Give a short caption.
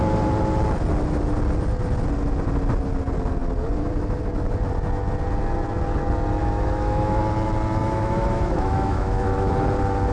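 Superbike engine accelerating hard.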